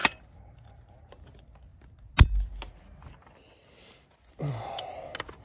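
AR-15 rifle being reassembled by hand: light metal clicks, then one sharp metal clack with a dull thud about two seconds in, and a short scraping slide near the end.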